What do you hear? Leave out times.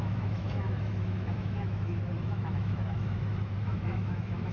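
Inside an Airbus A319 cabin at the gate: a steady low hum from the aircraft's systems.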